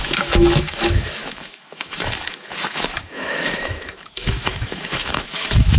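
Rustling, crackling footsteps on the forest floor, with scattered knocks and one sharp knock about half a second in, and a low rumble near the end.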